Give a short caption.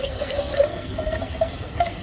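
Thin stream of water pouring from a two-stroke motorcycle power box (resonator) through its outlet pipe into a narrow glass measuring beaker. The filling tone rises slowly in pitch as the beaker fills.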